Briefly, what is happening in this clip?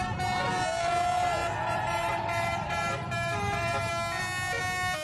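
Bus telolet horn, a multi-tone air horn, playing a tune of stepped notes as the coach passes, with children cheering over it.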